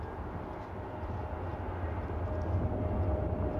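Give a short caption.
Strong wind buffeting the microphone over the engines of a twin-engine jet airliner landing and rolling out on the runway.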